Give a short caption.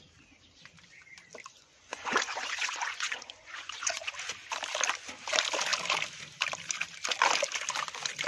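A dry, dusty block being squeezed and crumbled by hand in a plastic tub of water: crackling crumbles, sloshing and splashing water.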